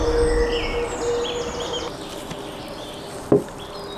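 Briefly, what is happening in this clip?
Small birds chirping repeatedly in short falling notes.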